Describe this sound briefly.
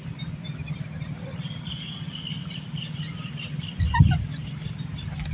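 Scattered small bird chirps over a steady low outdoor rumble.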